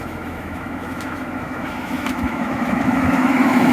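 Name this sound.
car traffic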